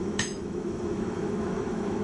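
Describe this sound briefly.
Hand hammer striking metal on an anvil.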